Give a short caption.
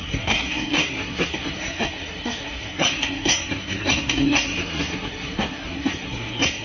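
Train of passenger coaches rolling past, wheels clacking over rail joints and points in an uneven rhythm over a rumble.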